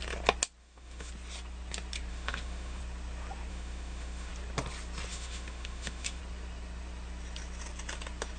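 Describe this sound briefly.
Scissors cutting and trimming cardstock: a string of short snips and paper-handling rustles over a steady low electrical hum.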